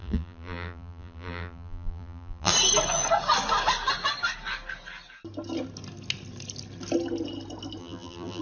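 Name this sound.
water tap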